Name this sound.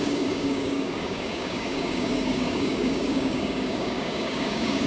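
train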